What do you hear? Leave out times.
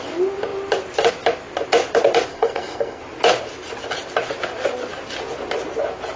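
A utensil stirring and scraping batter in a blender pitcher, with a run of sharp clicks and knocks against its sides.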